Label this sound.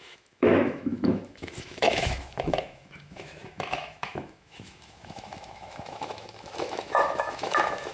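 food handling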